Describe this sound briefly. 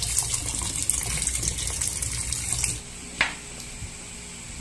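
Tap water running into a stainless steel bowl in a sink, splashing over live crabs.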